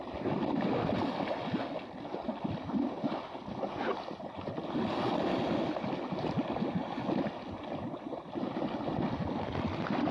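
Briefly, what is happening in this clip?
Many large fish thrashing at the surface of a pond, an irregular churning and slapping of water.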